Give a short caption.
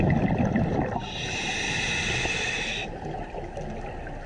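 Scuba diver breathing through a regulator underwater.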